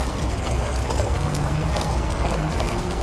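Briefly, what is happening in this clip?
Flowing river water splashing and churning as the rotating paddle plates of a small hydrokinetic water-turbine model dip through the current, with a low hum that comes and goes.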